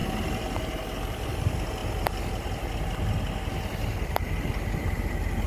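A car engine idling: a steady low rumble with an even pulse, and two faint clicks partway through.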